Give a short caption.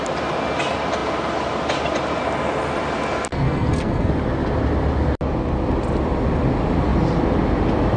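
Running noise from inside a moving tram, a low rumble that changes abruptly several times as short clips are cut together.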